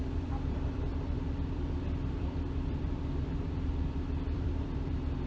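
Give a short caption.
Alexander Dennis Enviro 400 double-decker bus engine idling with a steady hum, heard inside the lower-deck cabin.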